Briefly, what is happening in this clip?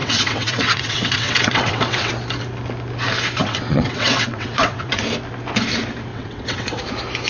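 3D-printed plastic prop parts being handled and pressed into a tight-fitting printed housing: scattered clicks, taps and plastic scraping on plastic.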